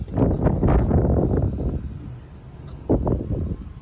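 Wind buffeting the microphone, heaviest in the first two seconds, with a short knock about three seconds in.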